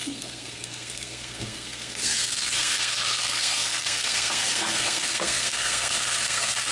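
Slices of chile-marinated beef sizzling in hot oil in a skillet as they are laid in. The sizzle starts suddenly about one and a half seconds in and then holds steady.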